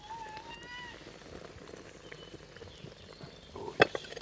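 A short, faint meow-like call near the start that rises slightly in pitch. About four seconds in comes a sharp clink of tableware, with a few small clicks around it.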